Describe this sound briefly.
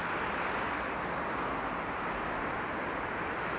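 Gulfstream G550 business jet on final approach, its twin Rolls-Royce BR710 turbofans growing steadily louder as it comes in to land.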